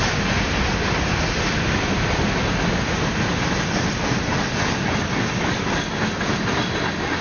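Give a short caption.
Loaded freight cars of a long CN freight train rolling past: a steady, loud noise of steel wheels on the rails, with fine clicking and clattering as the wheels cross the rail joints.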